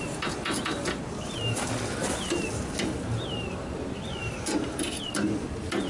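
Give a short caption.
Scattered sharp clicks and knocks of a lineman's tools and multimeter probes against an open metal electric meter socket, while a bird repeats a short high falling chirp over and over.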